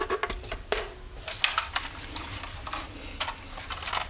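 Irregular clicks and light knocks of a stirring paddle being worked into a Cuisinart Complete Chef food processor bowl, catching on cheese, over a low steady hum.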